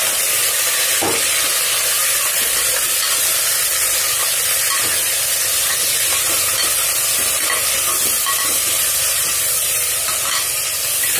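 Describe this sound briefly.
Mutton pieces frying in hot oil with whole spices in an aluminium pressure cooker, seared until their redness turns white: a steady sizzle, with a spoon scraping and knocking against the pot as the meat is stirred. The sizzle slowly dies down.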